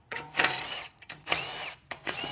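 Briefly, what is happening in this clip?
Impact wrench spinning the oil-pan bolts out of a TH350 automatic transmission, one bolt after another.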